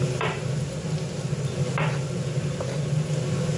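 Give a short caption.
Kitchen knife slicing mushrooms on a wooden cutting board.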